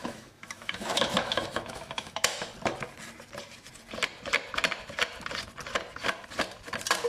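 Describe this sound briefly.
Small screwdriver working the screws on the lid of a metal power-supply enclosure: a dense run of quick metallic clicks, scrapes and clinks of steel on the metal box.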